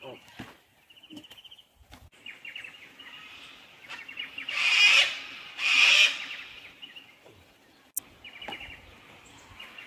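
Birds calling in the bush with rapid, repeated trills, and two loud harsh bursts of noise, each about a second long, around four and a half and five and a half seconds in.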